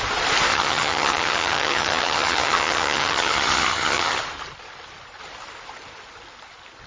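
Rushing, splashing water from a pool water feature, swelling and then dropping off suddenly about four seconds in, leaving a faint hiss.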